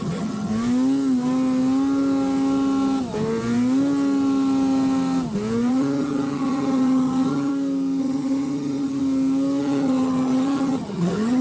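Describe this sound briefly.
Arctic Cat Alpha One snowmobile's two-stroke engine running hard through deep powder. Its pitch rises and falls again and again as the throttle is let off and opened.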